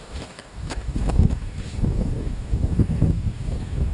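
Wind buffeting and handling noise on the camera's microphone: an uneven low rumble with soft, irregular thumps.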